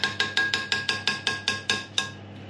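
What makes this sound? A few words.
utensil clinking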